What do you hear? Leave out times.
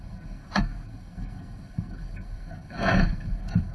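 Small sailboat under way: water slapping and splashing against the hull in irregular bursts, with sharp knocks from the boat and a low wind rumble on the camera's microphone.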